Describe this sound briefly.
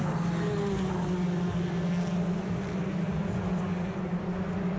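BTCC touring cars' 2-litre turbocharged four-cylinder engines at racing speed as the field streams past one car after another, several engine notes overlapping and shifting in pitch.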